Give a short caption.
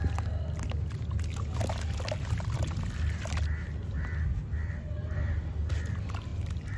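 Hands squeezing and crumbling a wet sand-cement chunk in a tub of water: water sloshing and splashing with gritty crackles and crunches.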